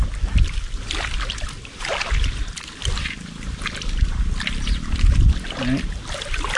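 Wind gusting on the microphone in irregular low rumbling buffets, over the wash of choppy waves lapping on the reservoir.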